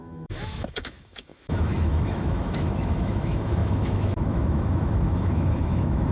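Steady rumble of road and engine noise inside a car travelling at highway speed, starting abruptly about two seconds in. Before it come a couple of sharp clicks and brief sounds.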